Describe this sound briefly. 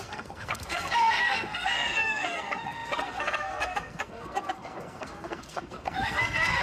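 A flock of chickens clucking rapidly.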